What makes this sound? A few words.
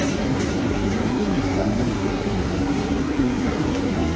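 bus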